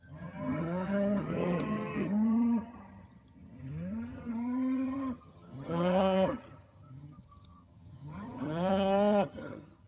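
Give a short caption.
Herd of Highland cattle mooing, one long call after another, several animals calling over one another.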